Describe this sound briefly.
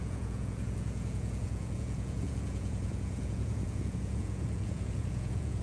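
Boat engine running steadily under way, a low drone heard from on board.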